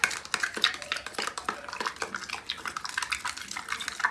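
Slime being mixed in the plastic cup of a toy slime-making kit: rapid, irregular plastic clicking and sticky clicks throughout.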